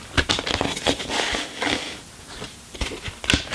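Plastic CD jewel case being handled and opened: a run of short sharp clicks and crackles over faint rustling, with the loudest click near the end.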